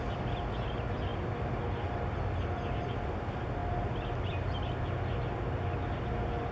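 Steady low rumble of a large container ship passing close under way, with a faint hum that fades in and out and a few short high chirps over it.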